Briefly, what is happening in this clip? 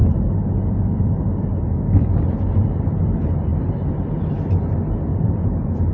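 Engine and road noise of a car being driven, heard inside the cabin.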